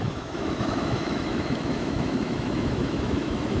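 Steady low rumbling noise of wind buffeting the microphone over the wash of surf, with no clear motor whine.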